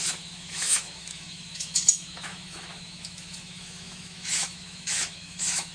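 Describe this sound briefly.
Mandau blades slicing through sheets of paper.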